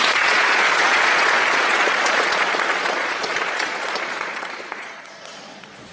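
Audience applauding, beginning suddenly and then thinning out and fading away over about five seconds.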